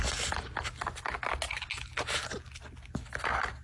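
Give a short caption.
Chihuahua working a plastic dog puzzle feeder, nosing and pawing the sliding blocks and bone-shaped lids so the plastic clicks and rattles, with bursts of crunching as it chews the food it finds.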